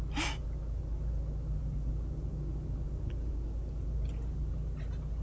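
Steady low rumble of a survey boat's engine running on the water, with a brief hiss about half a second in.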